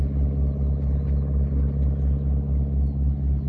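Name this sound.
boat engine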